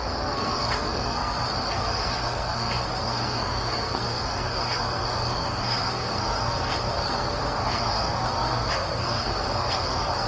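Crickets chirping: a faint, steady pulsing trill, with a soft click about once a second.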